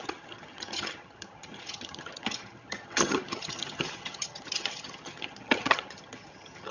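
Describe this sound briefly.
A cardboard parcel wrapped in packing tape is handled and cut open: rustling and crinkling of tape and plastic, with scattered taps.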